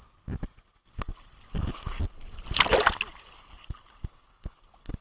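Shallow seawater splashing around a gloved hand held against the camera, with a string of short knocks and rubbing; the loudest splash comes about three seconds in.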